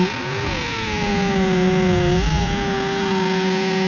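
Corded Warrior drill with a masonry bit boring into a concrete slab: a steady motor whine over the grinding of the bit. The whine sags about half a second in as the bit loads up, then picks back up about two and a half seconds in.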